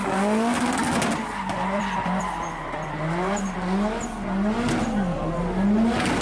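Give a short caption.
A car doing donuts on pavement.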